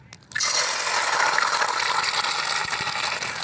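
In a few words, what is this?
frying eggs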